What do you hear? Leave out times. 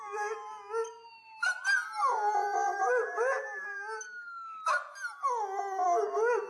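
Schnauzer howling along with a wailing siren, in long wavering howls broken by short pauses.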